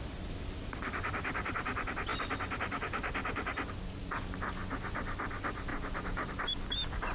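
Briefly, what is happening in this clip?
A small terrier panting rapidly in two spells while it gnaws a bone, with scattered sharp clicks of teeth on bone in between.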